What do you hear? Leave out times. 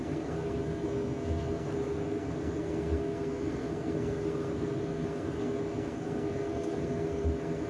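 A chef's knife knocks sharply on a wooden cutting board as it chops through a peeled vegetable.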